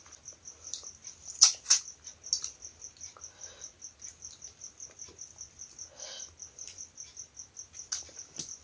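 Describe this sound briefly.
Close-up hand-eating sounds.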